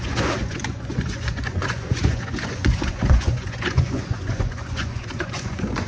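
Puppies scrambling about, a steady run of small irregular scuffles and taps from their paws.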